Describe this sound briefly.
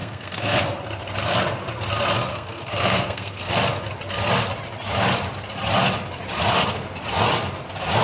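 A large engine idling.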